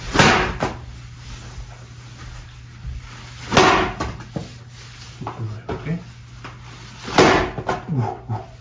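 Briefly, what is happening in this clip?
Folded-paper ddakji tiles slapped down hard onto a floor mat.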